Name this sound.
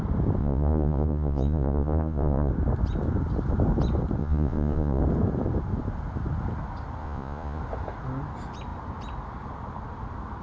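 bird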